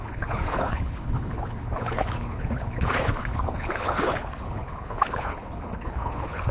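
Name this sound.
stream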